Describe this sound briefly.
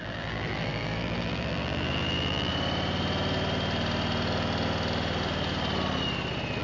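Harley-Davidson Street Bob 114's Milwaukee-Eight 114 V-twin on stock exhaust pipes, running under way on the road.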